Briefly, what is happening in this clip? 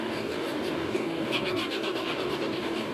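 Hand nail file rasping back and forth along the edges of artificial nails in quick, repeated strokes, over a steady low hum.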